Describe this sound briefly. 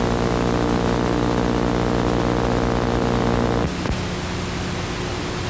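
Steady electrical hum with many overtones.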